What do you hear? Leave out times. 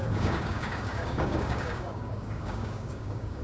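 Inside a Mercedes-Benz Citaro G articulated city bus under way: steady low engine and driveline hum with rattles from the body.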